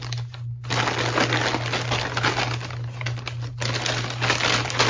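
Plastic bag crinkling and rustling as it is handled. The sound starts about a second in and runs on with a brief break near the end.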